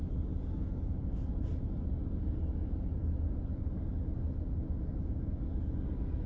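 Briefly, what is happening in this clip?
Steady low rumble of road and engine noise from a vehicle driving along a city road.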